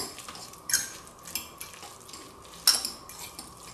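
Metal fork stirring a shrimp salad in a ceramic bowl: irregular clinks and scrapes of the tines against the bowl's sides and bottom, the sharpest about three seconds in.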